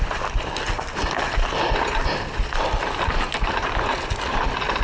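Raleigh Ascent mountain bike rattling over a rough, dry dirt track: irregular clicks and knocks from the bike and tyres bumping over the ground.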